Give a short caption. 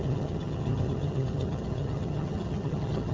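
Floor-standing pedestal drill press running with a Forstner bit, boring a hole through a soft pine board.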